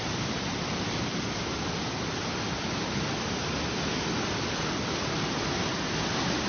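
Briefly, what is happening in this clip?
Small waterfall: white water rushing steadily down a narrow rock chute, heard up close.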